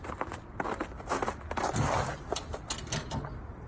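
Footsteps on snowy ground: a string of irregular steps with small scuffs and rustles.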